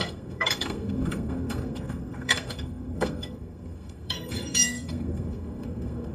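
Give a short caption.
Steel lug nuts and a wheel wrench clinking and clicking against an alloy wheel as the nuts are turned and handled.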